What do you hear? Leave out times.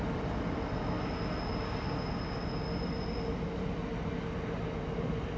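Freight train rolling past: a steady rumble and rattle of wagons on the rails.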